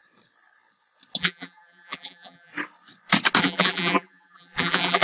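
Computer keyboard typing: a few scattered keystrokes, then two quick runs of keys, one about halfway through and one near the end.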